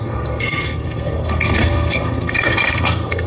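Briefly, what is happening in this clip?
Tin can and steel-wire supports of a sawdust stove clinking and scraping against the metal keg can as they are lifted out. The sounds are a scatter of sharp metal clinks.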